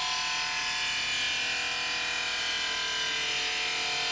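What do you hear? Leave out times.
The spindle of an OMAG Mill5 five-axis CNC machine is running a milling tool through marble, roughing out vases. It makes a loud, steady cutting noise with several tones that waver up and down.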